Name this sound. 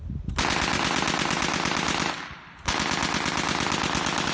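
machine gun simulator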